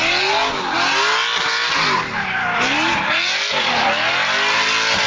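Lexus IS300 drift car's engine revving up and down again and again while its rear tyres spin and screech, sliding sideways through a bend.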